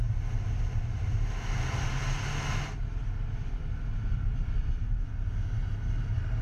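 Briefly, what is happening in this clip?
Alfa Romeo cars running on a race circuit.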